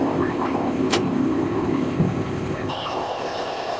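Background rumble with faint, indistinct voices, and a single sharp click about a second in; the deepest part of the rumble drops away near the end.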